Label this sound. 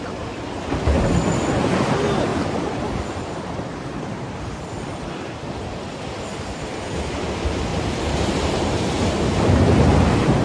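ocean waves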